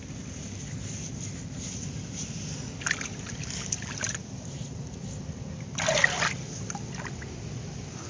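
Shallow muddy water splashing and sloshing as hands and feet move in it at a PVC pipe fish trap, in short bursts about two and a half, three and a half and five and a half seconds in, the last the loudest, over a steady low rumble.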